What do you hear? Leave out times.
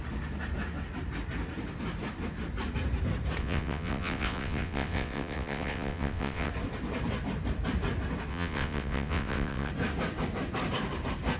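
A train running on the track.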